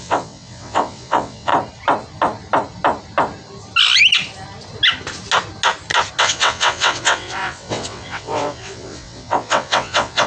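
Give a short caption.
Javan myna calling.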